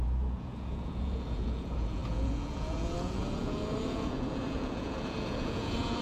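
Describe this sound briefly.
Cake Kalk electric motorcycle riding through city traffic: road and wind noise with a thin motor whine that rises in pitch as the bike speeds up and falls again as it slows.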